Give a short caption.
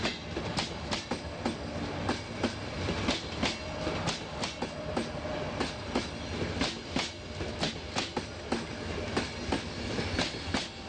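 Passenger coaches of a long express train rolling past, their wheels clattering over the rail joints in quick, repeated clicks.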